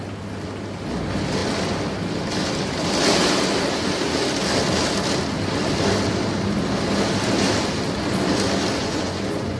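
Storm wind and heavy rain during a violent thunderstorm, a steady rushing noise that swells and eases in gusts, loudest a little under three and a half seconds in.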